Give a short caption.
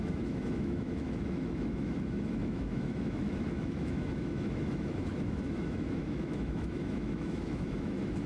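Steady cabin rumble of a Boeing 737-800 taxiing, its CFM56 engines at idle, with a few faint, steady high tones over the low rumble.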